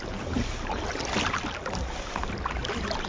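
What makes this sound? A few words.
kayak paddle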